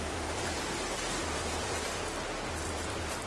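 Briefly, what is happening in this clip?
River water rushing steadily over shallow rapids: a loud, even rush of noise with no breaks.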